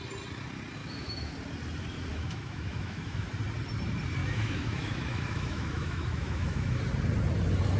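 Road vehicle and traffic noise: a steady low rumble that grows gradually louder, then drops suddenly near the end.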